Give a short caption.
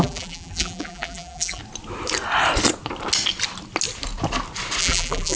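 Close-miked chewing of fufu dipped in palm nut (banga) soup: wet, sticky mouth sounds with many sharp smacks and clicks.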